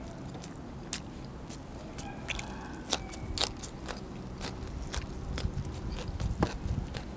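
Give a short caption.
Close-up eating sounds of a person biting and chewing pork ribs and raw vegetables.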